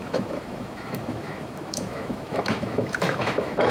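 Small clicks and scraping of a metal pry tool working at the seam of a plastic soap-dispenser housing, sparse at first and louder and more frequent near the end.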